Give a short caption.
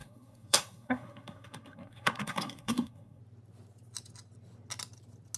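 Screwdriver and gloved hands taking apart the plastic handle of a Makita 6013B drill.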